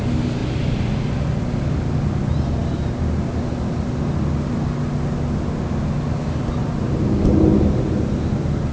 Av Wallace Simonsen - Nova Petrópolis, São Bernardo do Campo - SP, 09771-120, Brasil - Building ladder
This is a building ladder recorded at the second floor of a 25 floor building. It was recorded by a Tascam DR-05.